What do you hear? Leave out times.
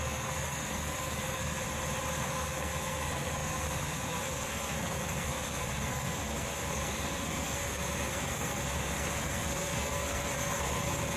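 Corn harvester running steadily as it works through standing corn, a continuous engine-and-machinery drone.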